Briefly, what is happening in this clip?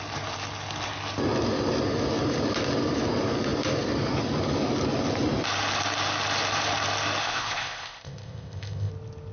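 Spicy pork and bean-sprout stir-fry sizzling in a frying pan over a steady low hum.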